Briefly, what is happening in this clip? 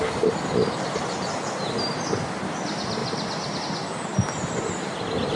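Small birds singing in quick, high trills over a steady outdoor rush of background noise, with a few soft thumps scattered through.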